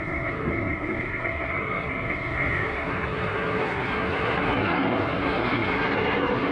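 McDonnell Douglas MD-11 trijet on final approach: its jet engines give a high whine over a broad roar. The roar grows louder about four and a half seconds in as the aircraft comes closer.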